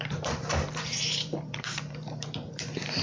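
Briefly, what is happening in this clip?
Two kids sucking hard through straws from Capri Sun foil drink pouches.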